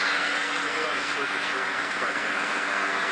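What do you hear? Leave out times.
Busy street ambience: a steady roar of passing traffic with indistinct voices underneath.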